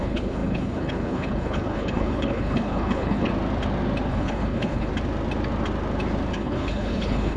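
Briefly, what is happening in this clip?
Steady low hum inside a car stopped at a traffic light, with the turn-signal indicator ticking at an even pace.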